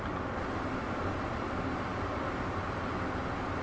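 Steady low hiss from the microphone's noise floor, with faint room tone and no other distinct sound.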